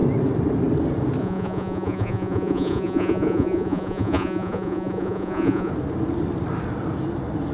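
Small birds chirping now and then over a steady low drone.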